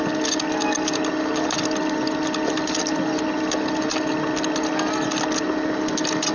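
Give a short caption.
Small metal and plastic Meccano parts clicking and clinking at irregular intervals as a model is taken apart by hand and pieces are set down on the table, over a steady hum.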